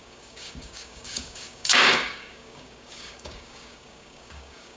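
Kitchen knife cutting through the top end of a butternut squash: one sharp, loud crack about two seconds in as the blade breaks through the hard squash and hits the cutting board, fading over about half a second, with a few faint knocks before and after.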